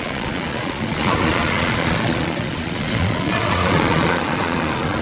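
Small sea waves breaking and washing up a pebble beach, with two louder surges about a second and a half and three and a half seconds in.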